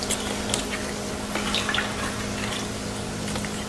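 Raw potato slices, wet from soaking in cold water, being laid by hand into a slow cooker's crock: faint, irregular soft clicks and wet squishes over a steady low hum.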